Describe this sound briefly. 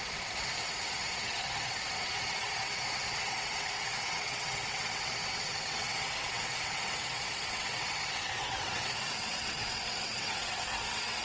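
Corded electric hand whisk (stick blender with a whisk attachment) switched on with a click and running steadily with a whirring whine, whisking raw egg white in a plastic bowl as it begins to turn frothy for meringue.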